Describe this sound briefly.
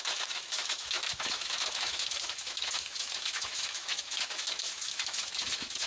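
Hail falling: a dense, irregular patter of hailstones striking the ground and nearby surfaces.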